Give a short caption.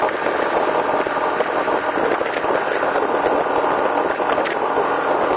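Yamaha Kodiak 450 ATV's single-cylinder four-stroke engine running steadily while riding along a gravel road, mixed with the noise of the tyres on gravel.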